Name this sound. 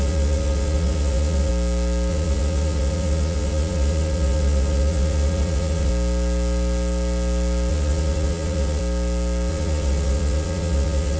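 mains hum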